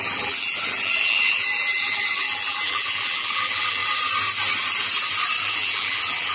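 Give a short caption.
Stationary narrow-blade power saw running and cutting a curved profile through a thick wooden plank: a steady motor hum under the constant hiss of the blade in the wood.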